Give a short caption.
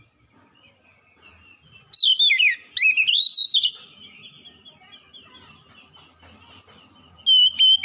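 Oriental magpie-robin (kacer) singing in short phrases of clear whistled notes that sweep up and down.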